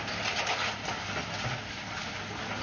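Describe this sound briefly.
Kobelco hydraulic excavator's diesel engine running steadily while its demolition claw tears into a building's roof, with repeated sharp cracks and splintering of breaking wood and sheathing.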